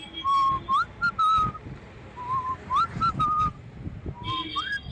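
A man whistling a short tune through pursed lips: the same little phrase three times, a held note, a quick upward slide, then higher held notes, over a low background rumble.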